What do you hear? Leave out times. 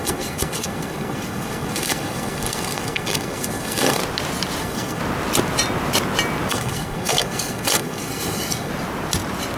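Folding steel shovel chopping into stony turf.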